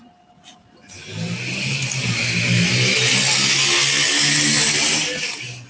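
A passing motor vehicle: a low engine hum and a rushing hiss that start about a second in, swell for a few seconds and fade away near the end.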